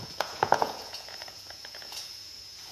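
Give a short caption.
Hot oil sizzling in a frying pan.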